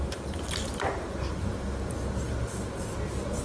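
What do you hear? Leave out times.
Sharp kitchen knife cutting slits into raw skin-on chicken on a wooden chopping board: faint slicing and rubbing.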